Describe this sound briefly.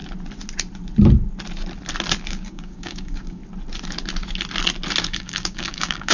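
Thin plastic packaging crinkling and rustling as a sealed plastic bag is cut with scissors and pulled open by hand, with many small clicks.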